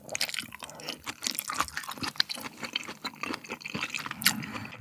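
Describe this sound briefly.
Close-miked eating sounds.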